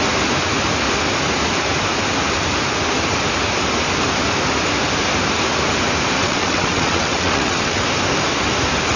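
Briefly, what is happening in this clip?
Heavy rain falling on a tin roof: a dense, steady hiss of drops.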